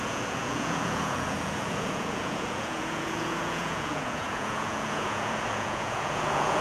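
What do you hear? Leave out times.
Road traffic going by: a steady bed of road noise.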